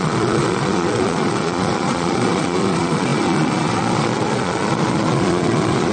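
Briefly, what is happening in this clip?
John Deere 8R tractors and the KMC peanut pickers they pull, running together in a steady drone of diesel engine and picker machinery as they harvest past.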